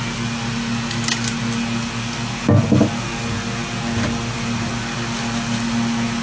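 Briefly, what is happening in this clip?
A few sharp knocks and clinks of a knife and lettuce against a wire strainer and stainless steel sink as lettuce is cut over it.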